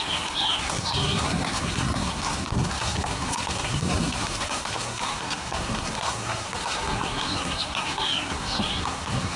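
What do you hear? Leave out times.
Horses' hooves clip-clopping on pavement at a walk, an uneven run of hoof strikes from more than one horse.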